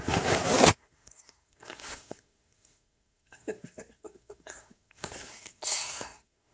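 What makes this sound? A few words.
handling noise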